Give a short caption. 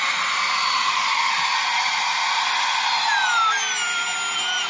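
Bagless vacuum cleaner running at full power with a high whine.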